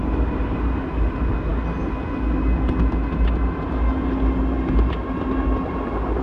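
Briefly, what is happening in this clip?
Ride-on miniature railway train running along the track: a steady rumble of wheels on rail with a thin, steady whine and occasional clicks over rail joints.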